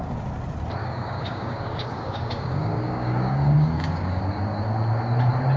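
A steady high insect drone, cricket-like, starts about a second in, with a few short bird chirps over it. In the second half a vehicle engine's low hum rises in pitch and grows louder.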